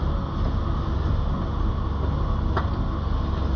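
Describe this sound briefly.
Excavator diesel engine running steadily while its asphalt cutter cuts lines in an asphalt driveway.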